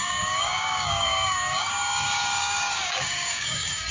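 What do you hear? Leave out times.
Electric hydraulic pump of an RC Kobelco SK200 model excavator whining as the boom, arm and swing work, its pitch dipping and rising several times with the load.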